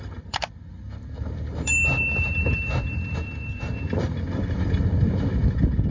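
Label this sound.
truck engine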